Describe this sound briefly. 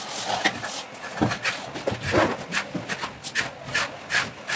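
Irregular scrapes and clicks of plastering tools in wet cement mortar: a long straightedge being worked over a freshly plastered wall, and a trowel scooping mortar into a bucket.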